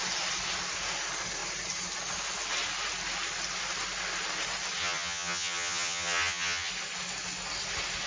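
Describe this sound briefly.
Garden hose spray nozzle jetting water onto a bare cast-iron LS V8 engine block, a steady hiss of spray splashing off the metal.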